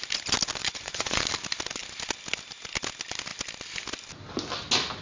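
Rapid, irregular clicking and crackling that stops about four seconds in, from a parallel bar clamp being set on a dowelled wooden cot panel as it is pushed together.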